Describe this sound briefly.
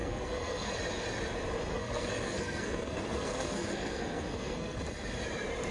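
A Norfolk Southern freight train passing close by at speed.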